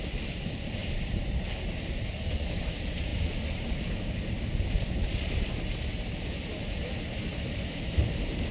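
Steady wind rushing over the microphone, with the hiss and splash of churned sea water beside a fishing boat and a low rumble underneath.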